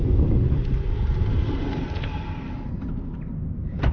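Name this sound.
wind noise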